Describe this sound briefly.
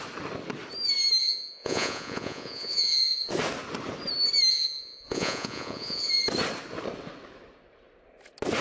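Nico 'Dresden' 36-shot 25 mm firework battery firing.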